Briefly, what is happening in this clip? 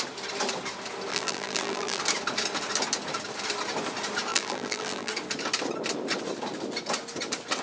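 Ride in an open-sided tourist road train: the carriage rattles and clatters over the street, with many sharp clicks over the steady noise of the train on the move.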